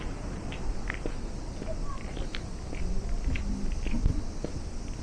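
Footsteps crunching and clicking over the stony ground of a rocky seashore, with a steady low rumble underneath. One sharper knock comes a little past the middle.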